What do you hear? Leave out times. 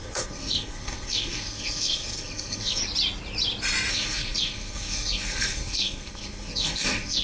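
Clicks, knocks and small squeaks from handling a vintage HMV record player's case and lid catch.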